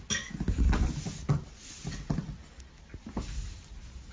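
A kitten scampering and batting about on a laminate floor: a few soft knocks and scuffs over a low rumble, busiest in the first couple of seconds.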